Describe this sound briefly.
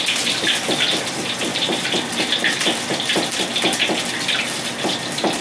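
Starch-coated pork pieces deep-frying in a wok of oil at about 180 °C: a steady, dense crackling sizzle as the pieces are dropped into the oil one by one.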